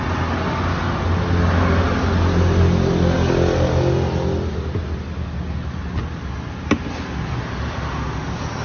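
A motor vehicle's engine running nearby, a steady low hum that swells for a few seconds and then eases off. There is one sharp click about six and a half seconds in.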